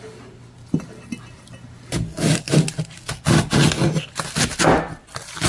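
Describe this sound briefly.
Wide-bladed kitchen knife striking a wooden cutting board.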